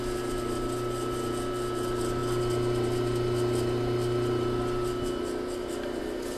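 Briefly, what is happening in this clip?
An old Canadian-made bench drill press switched on with a click at its paddle switch, its motor and spindle running with a steady hum and whine.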